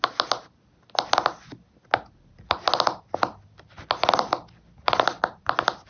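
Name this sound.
pop-it toy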